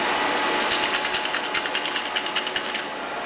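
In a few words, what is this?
carbonation tester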